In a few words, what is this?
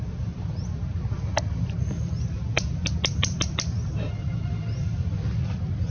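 bird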